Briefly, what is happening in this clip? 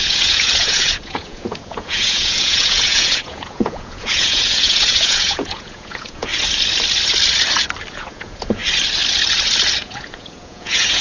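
Spinning reel being cranked in spells to wind in a hooked fish.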